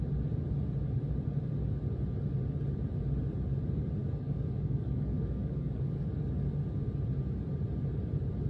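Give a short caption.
Steady cabin noise inside a JAL Embraer E170 jet airliner in flight: a low, even rumble of the twin engines and the airflow, with a faint steady whine above it.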